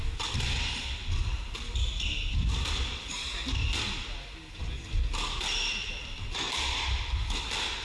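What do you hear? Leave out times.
Squash rally: the ball cracks off rackets and the court walls, with shoes squeaking and feet thudding on the wooden court floor.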